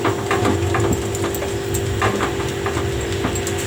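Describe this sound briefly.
Wooden spatula stirring a thick cashew and sugar-syrup mixture in a non-stick pan, giving scattered soft clicks and taps against the pan.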